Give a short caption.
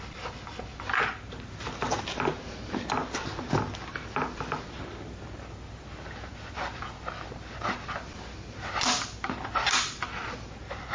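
Knife cutting a thin leather belt along a steel square on a wooden board.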